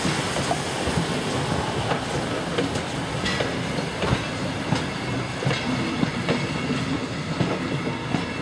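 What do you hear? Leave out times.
A class 52 steam locomotive rolling slowly past close by: a steady hiss of steam.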